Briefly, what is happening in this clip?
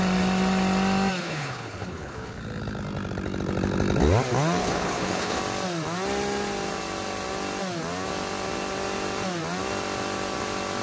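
Dolmar 115 chainsaw's 52cc two-stroke engine revving high with the chain spinning free.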